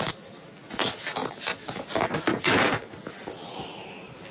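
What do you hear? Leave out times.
Pages of a paper picture book being handled and turned.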